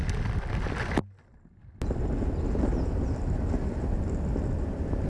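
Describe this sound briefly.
Six-wheel DIY electric skateboard rolling over pavement: a dense, steady rumble from its wheels, with wind buffeting the microphone and a faint whine at times.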